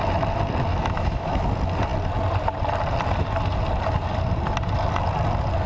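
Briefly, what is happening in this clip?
Steady noise of a bike being ridden over a rough dirt trail, recorded from the bike: wind on the microphone and the rattle of the bike over the ground, with many small knocks.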